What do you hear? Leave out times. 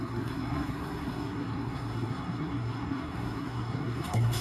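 Kitchen vessels and utensils clinking as lemon sharbat is strained and served.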